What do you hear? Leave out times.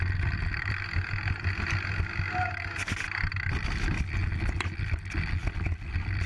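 Downhill mountain bike descending a rough trail: loud, continuous wind rush on the body-mounted camera's microphone mixed with tyre and trail noise.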